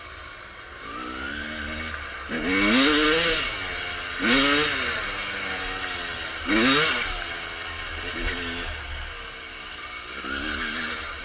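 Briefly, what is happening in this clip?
1995 Honda CR250R's single-cylinder two-stroke engine, with full Pro Circuit pipes, revving up and backing off again and again while the bike is ridden on a trail. There are about a dozen rising and falling rev sweeps, with the engine running steadily between them.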